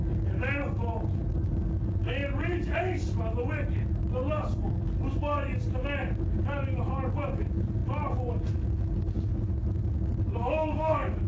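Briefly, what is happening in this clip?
A voice speaking in short phrases that the recogniser did not write down as words, over a steady low rumble.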